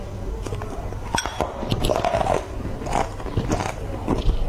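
Hard ice cubes dusted with matcha powder being bitten and chewed: a series of sharp cracks and crunches, a dense cluster a little over a second in, then more every half second or so.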